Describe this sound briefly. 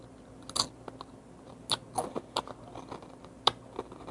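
A child chewing crunchy Flamin' Hot Funyuns onion-ring snacks.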